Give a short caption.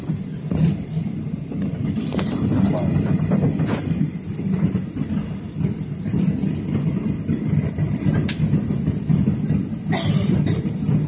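Indistinct passenger chatter inside an airliner cabin over a steady low cabin hum, with several short knocks and rustles scattered through.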